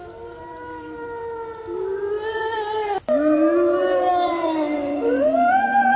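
Several canines howling together, long overlapping rising and falling howls at different pitches. The chorus grows louder about halfway through, just after a sharp click.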